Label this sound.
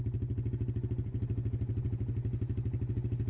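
ATV engine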